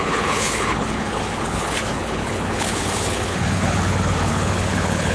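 Street traffic and roadwork noise with a few brief scrapes, then about three and a half seconds in a small road roller's engine starts to be heard running steadily.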